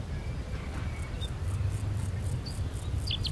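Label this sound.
bird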